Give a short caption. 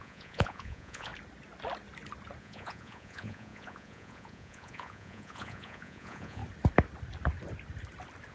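Lake water lapping faintly in small splashes and ticks.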